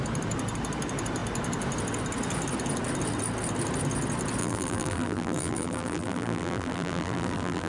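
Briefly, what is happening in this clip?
Steady, loud background noise of engines running, with voices mixed in.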